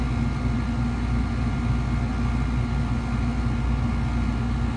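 Steady low background hum with a faint constant tone, no distinct events.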